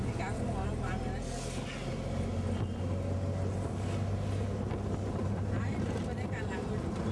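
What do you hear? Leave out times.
A moving car's engine and road noise heard from inside the cabin: a steady low drone that rises and falls slightly.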